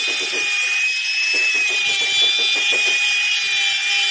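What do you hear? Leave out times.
Compact trim router running with a steady high whine, its bit cutting a recess into the wooden door frame for a lock's strike plate. The pitch sags slightly and a rough cutting noise swells each time the bit bites into the wood.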